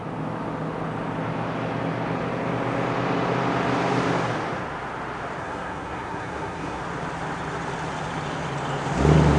1967 Ford Mustang, Turning Corner, Medium Speed (Neumann 190i, Sound Devices 722)
AR, USA